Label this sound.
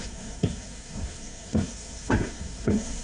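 spatula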